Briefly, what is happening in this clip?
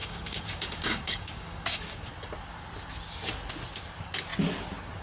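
Small screwdrivers poking and scraping in the release slots of a Ford E-Series van's factory radio, working it loose: a run of light clicks and scratches on plastic and metal.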